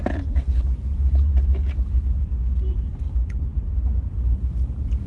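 Steady low rumble inside a car cabin, with a few faint clicks and rustles as food is handled.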